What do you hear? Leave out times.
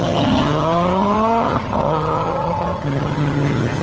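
Lamborghini V10 engine revving hard as the car accelerates away.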